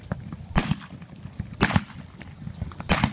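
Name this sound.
gunshot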